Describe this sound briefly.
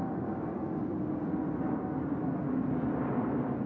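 Boeing 787-8 Dreamliner's twin Rolls-Royce Trent 1000 turbofans at climb thrust just after take-off: steady, loud jet noise with a faint whine that slowly drops in pitch as the airliner climbs past.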